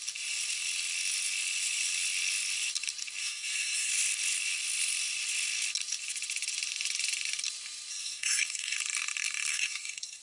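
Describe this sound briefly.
A kitchen knife's steel edge being stroked along a 400-grit diamond sharpening stone: repeated rasping scrapes with small clicks.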